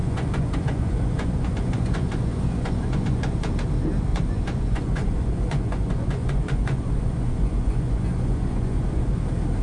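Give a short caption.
Rally car engine idling, heard inside the cabin: a steady low rumble.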